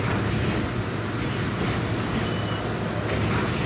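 A steady low mechanical hum with a faint hiss from the organ's machinery in the swell chamber, with two brief faint high whistles.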